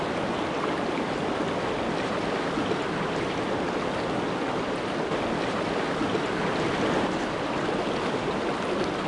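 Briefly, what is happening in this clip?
Small creek running steadily over rocks in a riffle: an even, unbroken rush of water.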